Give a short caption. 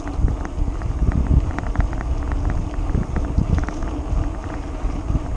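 Wind rushing over the microphone while cycling, with a steady low rumble of bicycle tyres rolling on a tarmac path and a few faint clicks.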